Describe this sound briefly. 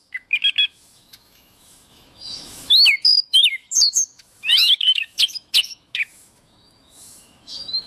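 A male Siberian rubythroat sings loudly in a series of varied phrases.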